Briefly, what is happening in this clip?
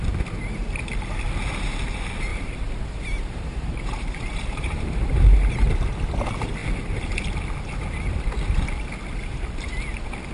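Water splashing and lapping around a kayak as it is paddled over choppy water, swelling with the paddle strokes.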